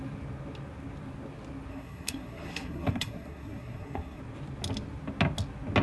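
A few sharp clicks and taps of a hand handling an opened pearl mussel shell in a stainless steel sink, over a steady low hum. The taps come mostly in the second half, the loudest a little before the end.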